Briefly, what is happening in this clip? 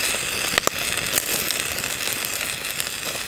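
Open wood fire crackling and popping under a burger grilling in a wire grill basket.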